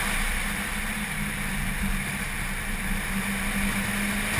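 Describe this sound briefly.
Car driven hard on a race track: continuous engine and road noise, the engine pitch rising and falling with throttle and gear changes.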